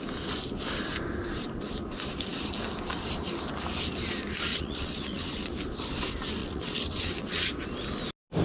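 Small paintbrush dabbing and scraping rubber sealant onto a flat roof: a string of short, soft brush strokes over a steady low rumble. The sound drops out for a moment near the end.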